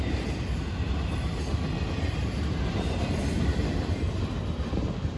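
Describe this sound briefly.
Freight cars of a Florida East Coast Railway train rolling past close by.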